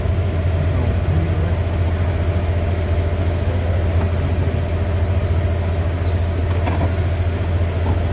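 Steady low engine hum, like a car engine idling, with small birds chirping now and then and a single sharp plastic click about halfway through as the air-filter housing lid is handled.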